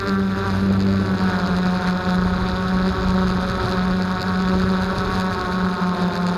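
DJI F330 Flamewheel quadcopter's brushless motors and propellers running at a steady hover, a continuous buzzing whine that wavers slightly in pitch, heard from the onboard camera with a little wind noise.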